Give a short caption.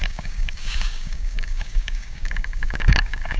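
Skis scraping and chattering over a tracked, packed-snow piste during a fast downhill run, with wind rumbling on the camera's microphone.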